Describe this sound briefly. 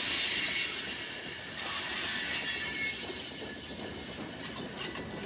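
Freight cars rolling past on the rails, their steel wheels squealing in high, steady tones that come and go over the running noise of the wheels.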